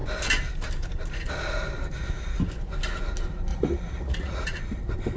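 A person breathing heavily, with a few small clicks and knocks.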